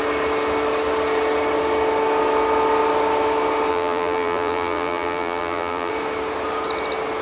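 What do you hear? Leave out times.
Boeing 757-300's jet engines at taxi idle: a steady hum with a few held tones that swell a little at times. Under it runs a constant high chirring of insects, with short bird calls now and then.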